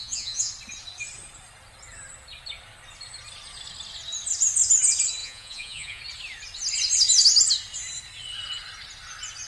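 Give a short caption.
Birds singing and chirping.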